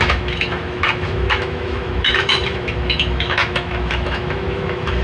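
Large plastic Lego-style building bricks clicking and clattering as they are handled and pressed together: a string of sharp clicks, the loudest right at the start and again a little over one and a half seconds in.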